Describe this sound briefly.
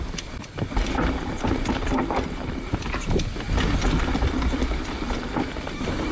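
Mountain bike riding downhill on a dirt forest trail: knobby tyres rolling and crunching over dirt, roots and rocks, and the bike rattling with sharp knocks at each bump, over a steady low rumble of wind on the microphone.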